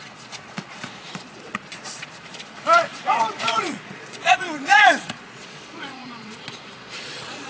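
Young men's voices calling out in short exclamations, twice, about two and a half and four and a half seconds in, over faint scattered thuds of a basketball bouncing and footsteps on concrete.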